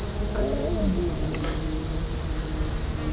Col du sapenay, Entrelacs, France - Prairie altitude
Une prairie ensoleillée au col du Sapenay, polyrythmie naturelle des stridulations, grillons, criquets, sauterelles. De temps à autre utilisée comme pâturage pour les vaches.
France métropolitaine, France, 10 July